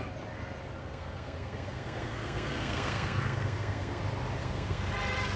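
A motor vehicle's engine running as a low, steady rumble, growing louder over the first few seconds and staying loud to the end.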